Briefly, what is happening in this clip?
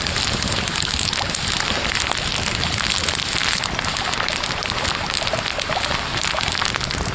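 A flattened cake of rice sizzling as it crisps on a hot stone slab over an open wood fire, a steady hiss dotted with frequent small crackles from the rice and the burning wood.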